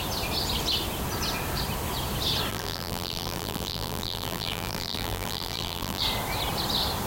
Approx. 0650hrs, early March 2021. Put my recorder in the open bathroom window. I had to have the gain up higher than I wanted as the sparrows are down in the side garden about 30 yards away. The crow sounds closer, perhaps on our neighbour's roof. Collared doves also cooing but faint.
The sound of our boiler is in the background.
ambience, chorus, collared, crow, Dawn, field-recording, Pennines, rural, South, sparrows, UK